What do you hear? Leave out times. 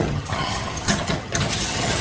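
Hands working a moss-filled panel of plastic netting on a plastic-wrapped wooden frame: irregular knocks and clicks as the frame is handled.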